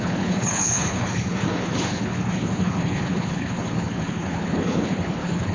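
Steady low mechanical hum from some running machine, with a short high-pitched squeal about half a second in.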